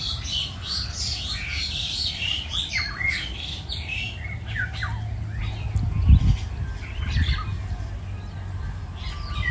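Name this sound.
bird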